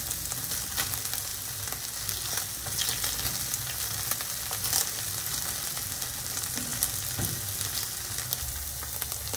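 Sauce-coated tofu strips sizzling in oil in a nonstick frying pan, a steady hiss with scattered small crackles, while a silicone spatula stirs and turns them.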